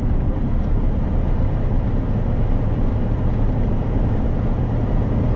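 Diamond DA40's piston engine and propeller turning over at low taxi power, heard as a steady drone inside the cockpit. A brief click comes right at the start.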